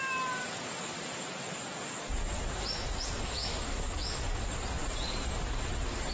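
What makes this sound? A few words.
cat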